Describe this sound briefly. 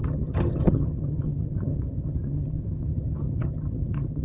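Car interior noise while driving at low speed on a rough road.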